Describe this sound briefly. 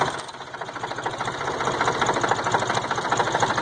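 Late-1960s farm tractor engine running steadily with a clattering, knocking sound.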